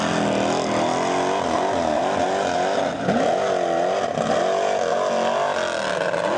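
Formula Offroad hillclimb buggy's engine revving hard as the buggy climbs a steep gravel slope with its wheels spinning. The revs drop and climb again several times as the driver works the throttle.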